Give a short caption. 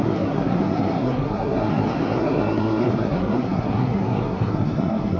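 BMW G 310 R's single-cylinder engine through its stock exhaust, pulling steadily at road speed.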